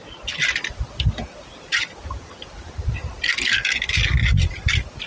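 Handling noise from a fishing handline being worked over the side of a small boat: scattered short rustles and a few sharp clicks, with low dull bumps.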